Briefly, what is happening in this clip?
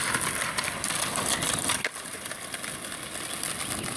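Skateboard wheels rolling on asphalt and concrete.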